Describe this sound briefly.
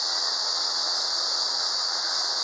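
Cicadas in the forest giving a loud, steady, high-pitched drone, with a rush of water from the small cascades underneath.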